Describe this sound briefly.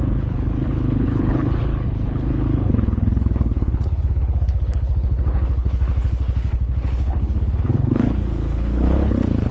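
Off-road vehicle's engine running steadily. Its pitch rises and falls a few times as it changes speed, with some rattles and knocks mixed in.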